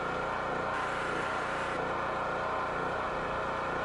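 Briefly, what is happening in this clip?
An engine running steadily at an even idle.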